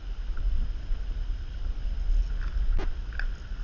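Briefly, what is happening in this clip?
Wind rumbling on the microphone over water slapping against a plastic kayak hull.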